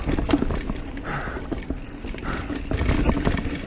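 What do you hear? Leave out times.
Diamondback Mission 1 mountain bike running fast down a dirt trail. Wind buffets the microphone, and the bike rattles and knocks with tyre and frame noise over the bumps.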